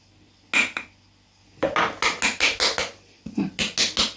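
Glass jar filled with fermented fish-roe mixture being knocked in quick runs of sharp taps, about six a second, to settle and pack the contents tight. A single knock comes about a second in, then two runs of taps follow.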